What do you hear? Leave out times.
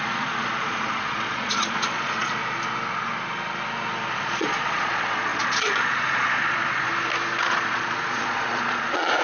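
Small wood-and-paper fire being lit in the base of a Kelly Kettle storm kettle: a steady hiss with scattered sharp crackles and snaps.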